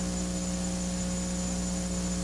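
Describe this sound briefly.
Steady low electrical mains hum with faint higher overtones, unchanging throughout, with no other sound.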